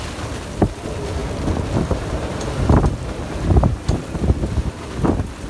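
Strong squall wind gusting over a sailboat at anchor, buffeting the microphone with repeated low thumps over a steady hiss of wind and rain on choppy water.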